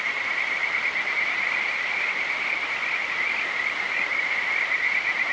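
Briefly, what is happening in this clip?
A continuous high-pitched trilling chorus of night-calling animals, many fast pulsing calls merging into one steady band, over a soft background hiss.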